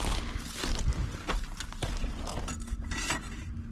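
Footsteps crunching on loose gravel: several uneven steps that stop shortly before the end.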